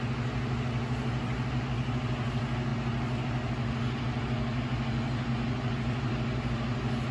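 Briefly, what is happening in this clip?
A steady low mechanical hum with an even tone throughout and a faint hiss above it.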